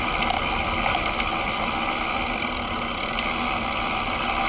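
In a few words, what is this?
bicycle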